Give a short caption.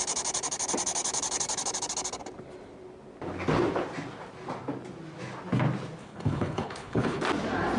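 Small objects and packaging handled with scattered clicks and rustles.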